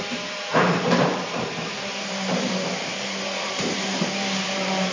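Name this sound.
hum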